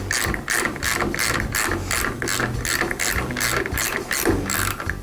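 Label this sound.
coil spring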